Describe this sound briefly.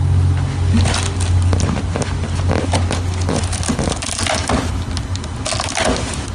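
A kitten shifting about inside a cardboard box, scraping and rustling the cardboard in short, irregular bursts.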